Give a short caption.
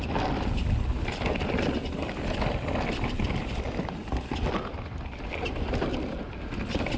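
Commencal Meta mountain bike riding down a dry, dusty dirt trail: steady tyre noise on the dirt and the bike rattling over bumps, with wind rumbling on the microphone.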